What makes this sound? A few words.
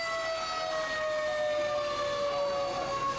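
siren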